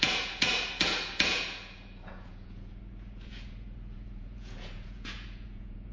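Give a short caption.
A hammer driving a steel drift against a John Deere 6400's front-axle steering knuckle.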